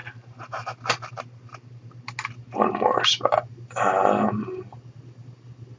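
Computer keyboard and mouse clicks, sharp and scattered, with two short muttered voice sounds about two and a half and three and a half seconds in, over a steady low electrical hum.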